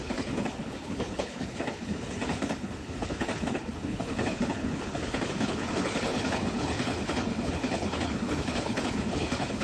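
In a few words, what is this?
freight train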